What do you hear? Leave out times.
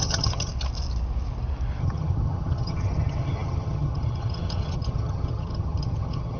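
Steady low outdoor rumble.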